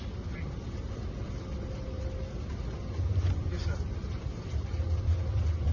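Steady low rumble of aircraft noise heard inside the cockpit, getting louder about three seconds in.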